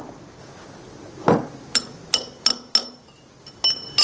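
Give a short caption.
Metal tool clinks and knocks as a steel drill bit and an electric drill are handled and put down.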